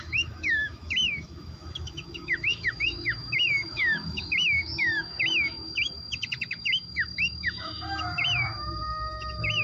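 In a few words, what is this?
babbler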